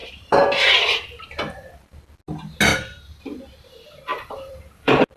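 Metal spoon stirring a runny yogurt and gram-flour batter in an iron kadhai, scraping and clinking against the pan in a few separate strokes, with a sharp clink about five seconds in.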